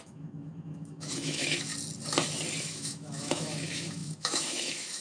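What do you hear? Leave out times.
Dry namkeen mix poured from a steel bowl onto puffed rice in a metal pot, the crisp pieces pattering and rustling. After a short pause, a hand mixes the puffed rice and namkeen, a dry crunchy rustle with sharp clinks against the pot.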